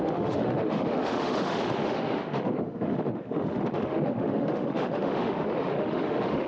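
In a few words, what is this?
wind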